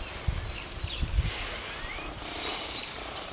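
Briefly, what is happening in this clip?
Outdoor yard ambience.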